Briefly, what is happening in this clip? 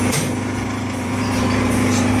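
Hydraulic power pack of a four-cavity gallon-cap moulding press running with a steady electric hum.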